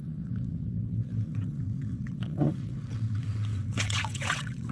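A small fish thrown back into calm sea water, landing with a short splash about four seconds in, over a steady low hum and some handling knocks.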